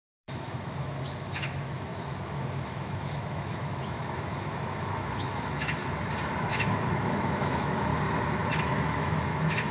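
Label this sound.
bird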